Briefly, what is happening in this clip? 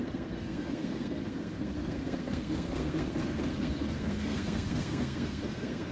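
Freight train cars (tank cars, covered hoppers and intermodal well cars) rolling past, their steel wheels rumbling and clacking over the rail joints.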